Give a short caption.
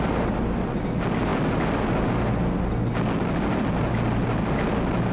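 Heavy naval gunfire and shell explosions merging into a continuous loud rumble, with no single shot standing out.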